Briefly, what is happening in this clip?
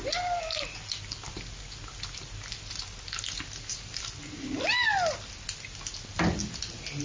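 Young kittens mewing faintly, three short high calls that each rise and fall in pitch, over faint small clicks.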